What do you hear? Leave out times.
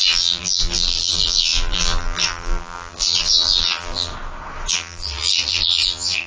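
A flock of sparrows chirping busily. Many short chirps overlap almost without pause.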